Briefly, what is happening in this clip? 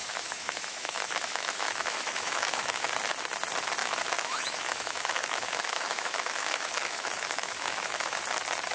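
Steady rain falling, an even hiss made of countless fine drop taps.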